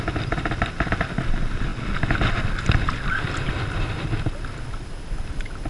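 Lake water splashing and lapping among shoreline rocks as a hand lowers a smallmouth bass into the water to release it. There are scattered small knocks and a low steady rumble of wind on the microphone, and the loudest splash comes a little under one and a half seconds in.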